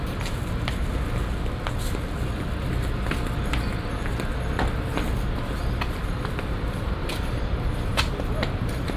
432台灣台中市大肚區頂街里 - Outside the station
Outside the station, Footsteps